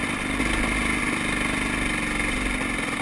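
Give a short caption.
2012 KTM 300 XC-W dirt bike's two-stroke single-cylinder engine running under way.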